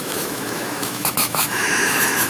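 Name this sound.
colored pencil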